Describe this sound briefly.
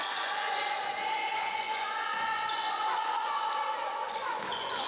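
Basketball bouncing on a hardwood court during play, with repeated short impacts throughout, echoing in a large sports hall.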